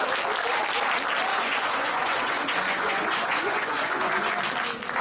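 Spectators clapping for a successful conversion kick, with voices calling out among them; the clapping eases off near the end.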